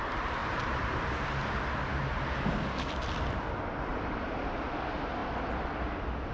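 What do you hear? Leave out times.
Steady city traffic noise: cars driving along a multi-lane road below, a continuous rumble of engines and tyres.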